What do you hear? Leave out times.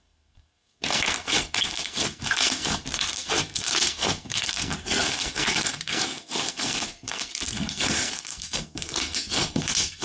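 Thick slime made with kinetic sand being squeezed, folded and stretched by hand, giving dense sticky crackles and small pops.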